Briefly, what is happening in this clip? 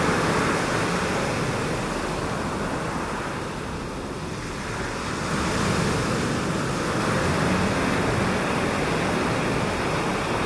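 Ocean surf: a steady wash of breaking waves that swells and eases.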